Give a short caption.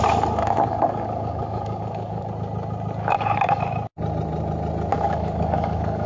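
A car creeping on a gravel road with its engine running steadily.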